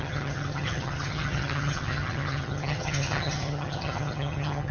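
Water trickling steadily from a small plastic toy watering can into a steel bowl already holding water.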